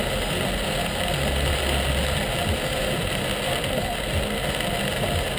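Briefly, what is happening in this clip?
Steady noise inside a car driving through heavy rain: rain beating on the roof and windshield over the engine and the hiss of tyres on the wet road, with a deep rumble underneath.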